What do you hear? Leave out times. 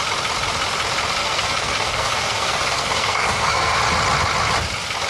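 Utility bucket truck's engine running to power the hydraulic boom and material-handler arm.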